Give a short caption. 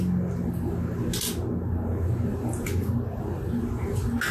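Knife working a sticky oatmeal-and-applesauce filling into hollow dog bones over a plastic mixing bowl: scattered scrapes, clicks and squishes.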